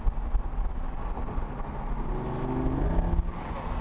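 Three front-engine supercars, a Dodge Viper, a Corvette C7 Z06 and a Mercedes-AMG GT R, running side by side at full throttle, a heavy low rumble with the engine note climbing from about two seconds in.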